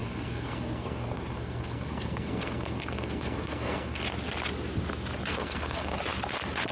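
Scattered small clicks and crinkling, like something being handled or crumpled, growing busier and louder near the end, over a steady low hum.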